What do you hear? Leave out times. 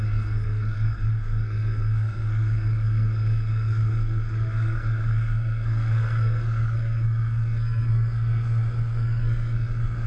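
Porsche 944's four-cylinder engine running steadily at highway cruise, a constant low drone mixed with road and wind noise, heard from inside the cabin.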